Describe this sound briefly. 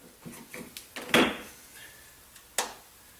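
Glue-pull paintless dent repair puller yanking on the fender and snapping its glue tabs free, the dents popping back out of the car's sheet metal. About nine sharp pops come at irregular intervals.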